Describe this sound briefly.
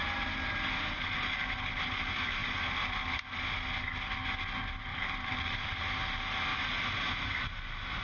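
Heavy wind rush over an onboard camera on a Zero S ZF9 electric motorcycle at racing speed, with the thin whine of its electric motor slowly drifting lower in pitch.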